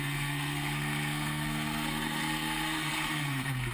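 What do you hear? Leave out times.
Spec Racer Ford's four-cylinder engine running hard under race load from the open cockpit, with wind rushing past.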